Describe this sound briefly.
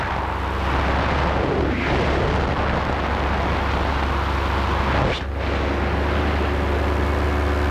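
Vittorazi Moster single-cylinder two-stroke paramotor engine running steadily in flight.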